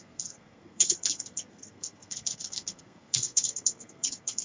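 Typing on a computer keyboard: faint, quick runs of keystrokes with short pauses between them, starting about a second in, as a password is entered.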